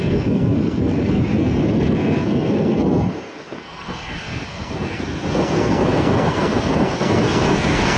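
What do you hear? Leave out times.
Aircraft engines running loud and steady.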